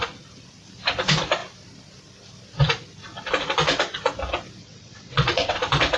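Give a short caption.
Keystrokes on a computer keyboard, typed in short runs with brief pauses between them.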